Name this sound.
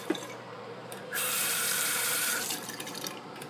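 faucet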